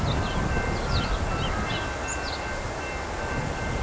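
Low, steady rumble of a distant diesel freight train with four locomotives approaching, with birds chirping over it.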